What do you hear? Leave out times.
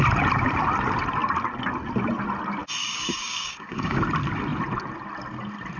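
Scuba regulator breathing heard underwater through a camera housing.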